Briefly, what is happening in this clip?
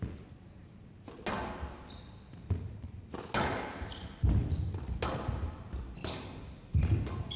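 A squash rally on a glass court.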